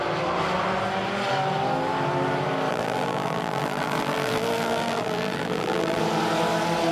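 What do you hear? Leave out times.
Several four-cylinder tuner-class race cars running laps on a dirt oval. Their engines overlap, rising and falling in pitch as the cars accelerate and lift.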